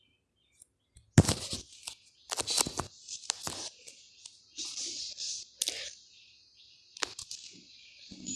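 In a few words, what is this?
rolling pin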